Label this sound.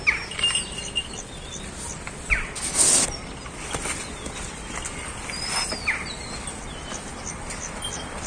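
birds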